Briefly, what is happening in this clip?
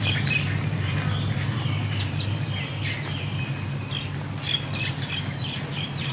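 Small birds chirping in many short, high calls over a steady low hum.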